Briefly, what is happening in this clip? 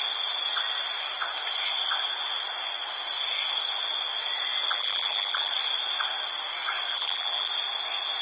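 Steady chorus of crickets and other insects, a continuous high trill that holds level throughout, with short lower chirps sounding here and there.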